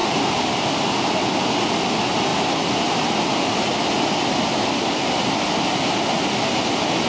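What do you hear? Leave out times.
Sogi Falls, a broad waterfall, and the white-water rapids below it rushing over boulders: a loud, steady, unbroken wash of water.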